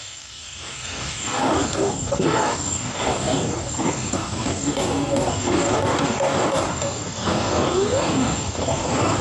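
Background chatter of people talking at a distance, with a few sharp knocks and clicks, over a thin steady high whine.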